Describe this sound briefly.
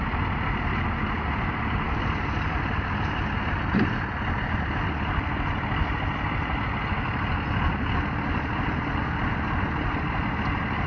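Engine of a tracked all-terrain vehicle running steadily.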